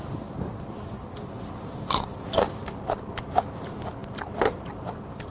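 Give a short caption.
Crunchy bites and chewing of a raw green chili pepper, close to the mouth.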